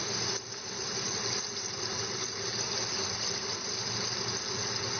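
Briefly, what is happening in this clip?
Butterflied horse mackerel deep-frying in a pan of hot oil: a steady sizzle, with a few faint ticks as metal tongs touch the pan.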